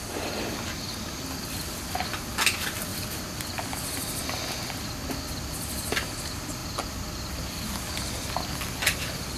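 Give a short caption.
Dog tearing and chewing dry sweet-corn husks: scattered crackles and crunches.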